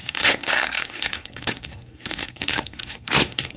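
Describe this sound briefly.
Wrapper of a pack of 2021 Score football cards being torn open and crinkled.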